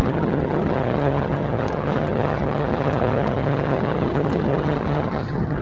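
Steady rumble of wind buffeting the microphone of a camera carried on a moving mountain bike.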